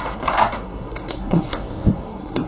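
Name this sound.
clicks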